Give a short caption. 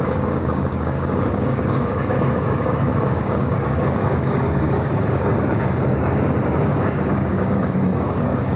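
Stock car V8 engines running steadily at low revs on pit road, idling and pulling slowly away.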